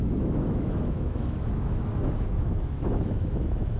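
Wind buffeting the microphone: a steady, dense rumble heaviest in the low end.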